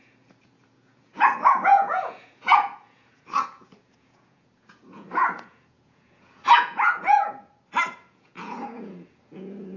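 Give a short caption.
Puppy giving short, high play barks in several bursts during rough play.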